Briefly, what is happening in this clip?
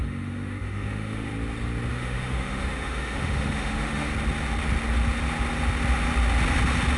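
Motorcycle engine running at a steady cruise under wind and wet-road noise.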